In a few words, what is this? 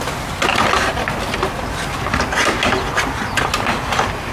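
plastic trim panel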